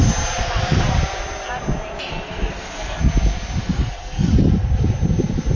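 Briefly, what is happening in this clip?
Electric ducted-fan whine of a 90 mm radio-controlled F-22 model jet in flight.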